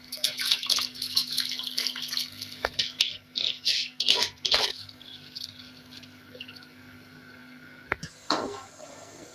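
Rice poured from a metal bowl into a pot of boiling water, splashing and sloshing for about four seconds, with a couple of sharp metal knocks on the pot as it is stirred with a metal spoon, over a steady low hum.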